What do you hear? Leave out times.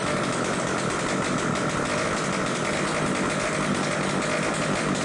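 Custom 300 cc two-cylinder Yamaha RX King two-stroke engine, built on RX King crankcases with Kawasaki Ninja cylinder blocks and heads, running loud and steady, heard close up.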